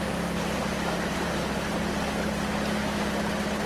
On a sailing trip towards the old abandonned mining town, Grumant, polar foxes cross the landscape.
Longyearbyen, Svalbard and Jan Mayen, 10 September 2011, 15:30